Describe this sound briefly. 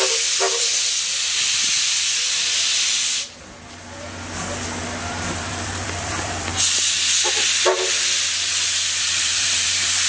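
Class D51 steam locomotive arriving slowly, steam hissing loudly, its whistle sounding several short blasts.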